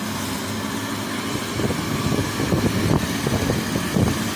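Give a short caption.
Diesel engine of a heavily loaded Hino truck pulling up a steep mountain hairpin.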